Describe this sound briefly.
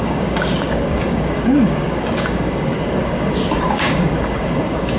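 Close-miked eating sounds.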